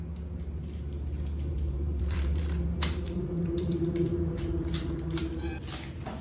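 Scattered clicks and light handling noise from a spool of 0.8 mm flux-cored MIG welding wire and a small cutting tool being handled, over a steady low hum.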